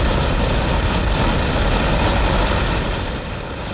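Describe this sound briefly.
Wind rushing over a camera on a moving motorcycle at road speed, with the bike's engine running underneath.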